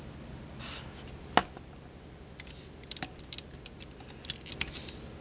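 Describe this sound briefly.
Hard plastic action-figure parts clicking as they are handled.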